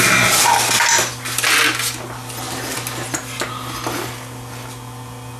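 Small metal tools clinking and knocking on a workbench as they are picked up and set down, a few sharp clatters in the first two seconds. After that only a faint steady low hum remains.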